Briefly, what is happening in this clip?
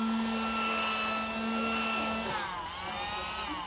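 Flea Market mini desktop vacuum cleaner, running on AAA batteries, with its small motor giving a steady hum at an even pitch.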